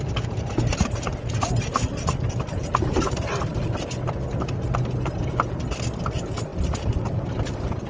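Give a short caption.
Hoofbeats of a horse walking alongside a moving golf cart, as irregular clip-clops over the cart's steady low running hum.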